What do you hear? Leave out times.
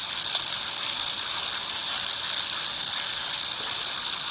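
Steady background hiss from a phone's microphone, with a few faint soft clicks from handling or movement.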